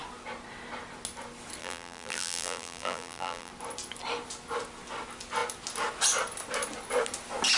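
Golden retriever breathing and moving about close to the microphone, with rustling of fur and blanket in short irregular strokes; a few louder ones come about two seconds in and again near the end.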